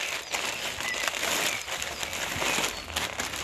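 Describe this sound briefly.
Crinkling and rustling of a printed plastic bag and newspaper packing as gloved hands pull the wrapping open, an irregular crackle that never stops.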